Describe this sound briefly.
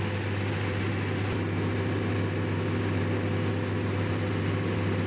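Diesel fuel injection pump test bench running with an inline injection pump mounted on it: a loud, steady machine drone with a low hum.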